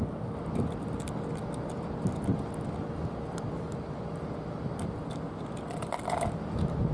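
Steady outdoor background rumble with scattered faint clicks, and a short pitched sound about six seconds in.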